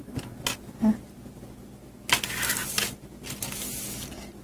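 Clear plastic zip-top bag crinkling in two short spells as small plastic medicine bottles are handled, after a few light clicks of the bottles in the first second.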